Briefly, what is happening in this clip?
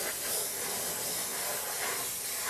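Airbrush spraying paint.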